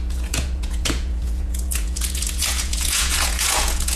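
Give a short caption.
Trading cards being thumbed through one after another.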